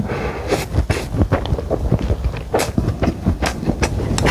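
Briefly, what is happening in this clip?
A person blowing out hard through pursed lips against the burn of very spicy noodles.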